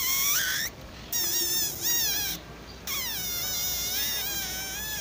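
Caramel-coloured mixed-breed dog whining: three short high-pitched whines, the first rising at its end, then one long wavering whine.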